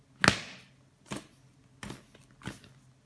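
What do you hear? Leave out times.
John Sports plastic soccer ball being squashed under a bare foot as it deflates.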